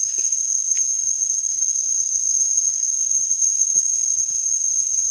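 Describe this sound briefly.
Steady high-pitched insect chorus buzzing without a break.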